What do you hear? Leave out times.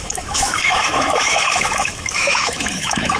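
Water splashing and sloshing as a small child plays and ducks head-first in shallow lake water, the splashes coming and going unevenly.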